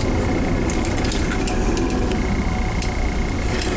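Scattered light metallic clicks and taps as a steel threaded rod is handled against a C-clamp.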